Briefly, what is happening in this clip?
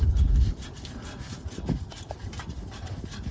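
Hand tools clicking and knocking on metal under the car while the rear differential plug is loosened with a socket.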